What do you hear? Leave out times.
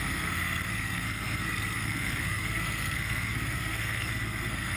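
Ski plane's piston engine and propeller running steadily as the plane moves on its skis over snow.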